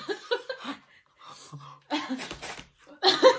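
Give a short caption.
A man and a woman laughing and chuckling in short bursts.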